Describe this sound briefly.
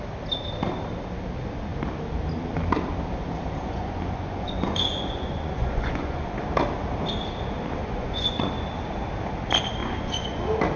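Tennis rally.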